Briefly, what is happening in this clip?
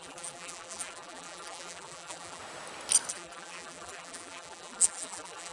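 Two leashed dogs and their walker moving through snow.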